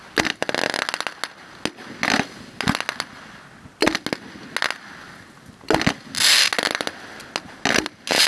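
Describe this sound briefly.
Fireworks going off.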